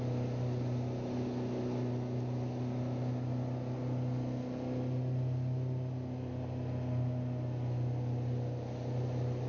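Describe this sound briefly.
Mariner 115 hp outboard engine running steadily at cruising speed, with the rush of water from the boat's wake.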